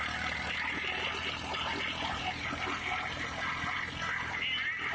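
Massey Ferguson 240 tractor's three-cylinder diesel running steadily under load, driving a hitch-mounted wheat thresher, with the thresher's steady clatter and hum.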